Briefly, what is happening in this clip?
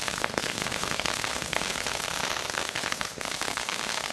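Happy Boom Peacock Fountain ground fountain firework burning: a steady hiss of spraying sparks thick with crackling pops.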